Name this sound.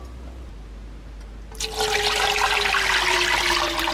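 pouring liquid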